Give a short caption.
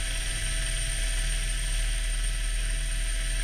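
Helicopter running steadily, heard from inside the cabin with the door open: a steady high whine over a low, pulsing rotor beat.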